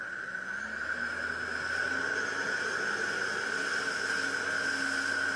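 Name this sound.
jet ski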